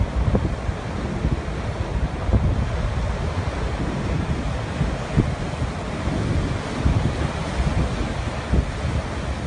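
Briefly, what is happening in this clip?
Ocean surf breaking and washing over rocks, a steady rushing with gusts of wind rumbling on the microphone.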